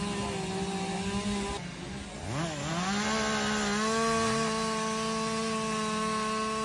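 Chainsaw engines running at high revs. After a cut about two seconds in, a saw revs up with a rising whine and settles into a steady high pitch, and a second, fainter rev-up follows a couple of seconds later.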